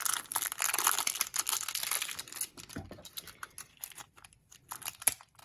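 Thin plastic film wrapper crinkling as it is peeled off an imitation crab stick: dense crackling for the first two or three seconds, then scattered crackles and clicks.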